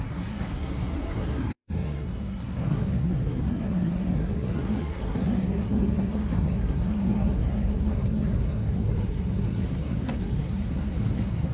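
Wind and water rushing past the boat, then, after a brief dropout about one and a half seconds in, the steady low drone of a Mariner outboard motor pushing the sailboat along.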